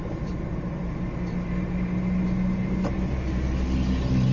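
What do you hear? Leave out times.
DAF XF 480 truck's diesel engine running, heard from inside the cab, as the loaded truck pulls away slowly.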